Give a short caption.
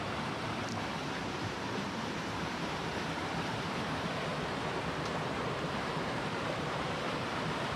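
Steady rush of river water tumbling over waterfalls and rapids.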